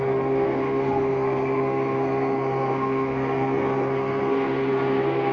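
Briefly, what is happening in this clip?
Boat's outboard motor running at a steady pitch.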